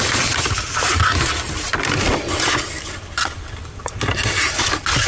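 Brown paper bag rustling and crinkling in short, scattered bursts as a hand draws a chocolate bar out of it, with a few light ticks from handling.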